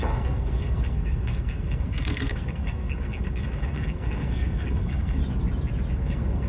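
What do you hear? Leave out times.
Great blue herons at the nest clicking as the chicks are fed.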